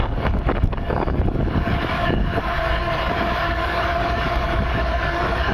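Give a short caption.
Wind buffeting the microphone.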